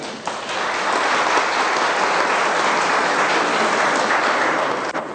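Large audience applauding, dense clapping that starts suddenly and dies away about five seconds in.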